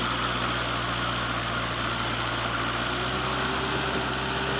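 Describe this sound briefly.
Engine of a homemade farm truck running continuously.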